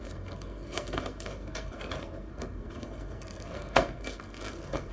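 Cardboard candy box being pried open by hand: a run of small clicks and scrapes as the lid flap is worked loose, with one sharp snap about four seconds in.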